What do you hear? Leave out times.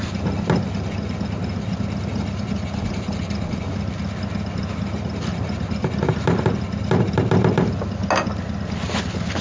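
A cloth rubbing on a blued chrome exhaust pipe as it is hand-polished.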